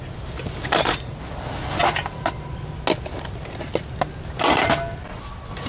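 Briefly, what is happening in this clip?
Camping gear being packed by hand into a burlap sack: a series of short rustles and clunks as items such as tins and a metal food container go in.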